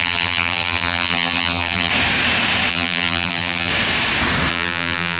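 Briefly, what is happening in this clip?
Steady city street traffic: road vehicles such as buses running past, with a low engine hum.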